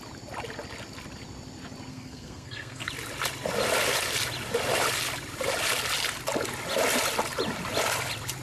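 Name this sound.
water splashing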